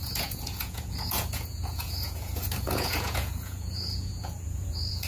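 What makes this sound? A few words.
clicking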